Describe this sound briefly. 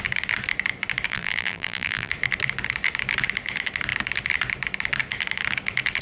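MKC75 75% aluminium-cased custom mechanical keyboard being typed on continuously in a sound test: a dense stream of keystroke clacks with a few brief pauses.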